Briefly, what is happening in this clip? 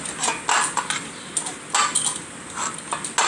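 Maida dough kneaded by hand on a stainless steel plate.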